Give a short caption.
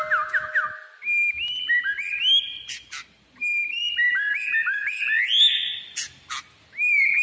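White-rumped shama singing in bursts: fast trills of repeated notes and rising whistled phrases, with short pauses between.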